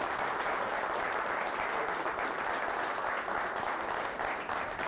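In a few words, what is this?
applause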